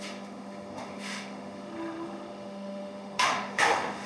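Oven door and rack clanking twice in quick succession near the end as a metal baking pan is put into a gas range oven, over a steady low hum.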